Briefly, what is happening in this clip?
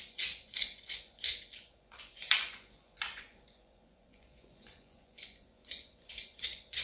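Hex engine screwdriver working the cylinder-head screws loose on a small nitro RC engine.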